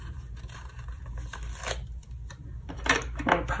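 Paper sticker sheets in a sticker book being handled, with small soft rustles and one sharp crisp rustle about two seconds in. Speech starts near the end.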